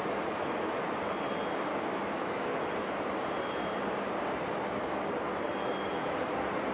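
Steady rumble of a metro train running in the tunnel, heard from an underground platform, with a brief high hiss about four and a half seconds in.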